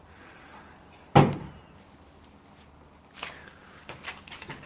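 A single sharp thump about a second in, the loudest thing here, followed later by a few faint taps and clicks.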